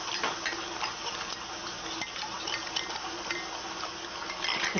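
Egg-dye tablets fizzing in vinegar in ceramic mugs, a steady hiss with scattered light clicks of a spoon stirring against the mugs.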